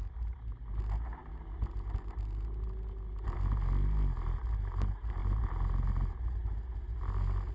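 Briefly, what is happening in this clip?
ATV engine running as the quad drives through shallow water, with water splashing under the wheels.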